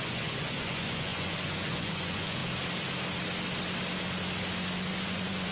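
Avro Lancaster's Rolls-Royce Merlin V12 piston engines running on the ground with propellers turning: a steady deep drone with a constant hiss over it.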